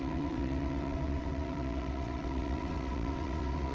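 Steady drone of a large ship's engines and machinery under way, a constant hum made of several steady tones over a low rumble.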